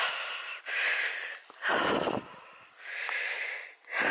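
A walker's heavy breathing close to the microphone, about one breath every second.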